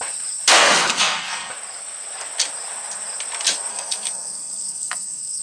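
Sako benchrest rifle in 6mm PPC fires a single shot about half a second in, the report trailing off briefly. A few light clicks follow as the bolt is worked.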